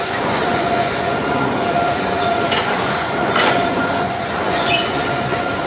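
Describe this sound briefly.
Carousel turning: its machinery rumbles steadily under a constant high whine that drops out now and then, with a few sharp clacks and knocks.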